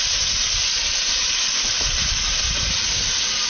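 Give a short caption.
Steady hiss of a gas stove burner under a cooking pot, with soft sloshes and splashes of water as raw meat is washed by hand in a metal basin.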